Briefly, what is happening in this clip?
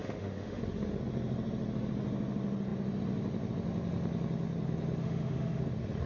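Chevrolet Avalanche 2500's 8.1-litre (496 cubic inch) Vortec V8, fitted with aftermarket cylinder heads and camshaft, idling through its exhaust.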